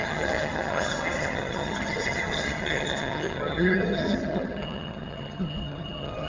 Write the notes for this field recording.
Binaural recording of a Gare de Flandres on Sunday morning. Ultimate readymade - Duchamp would be proud. Sony PCM-D100, Soundman OKM